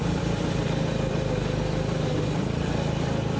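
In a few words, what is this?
snowmobile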